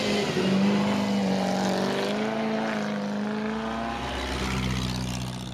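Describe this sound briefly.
Vintage racing car engines running.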